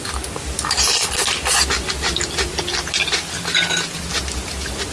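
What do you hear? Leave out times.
Close-up mouth sounds of a person eating thick noodle soup.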